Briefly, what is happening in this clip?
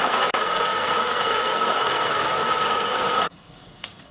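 Metal lathe running steadily with a held gear whine while turning down a steel axle bar.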